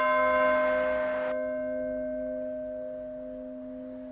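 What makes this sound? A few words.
church bell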